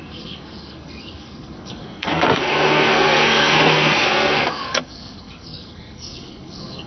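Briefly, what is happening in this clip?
Small birds chirping over a quiet outdoor background.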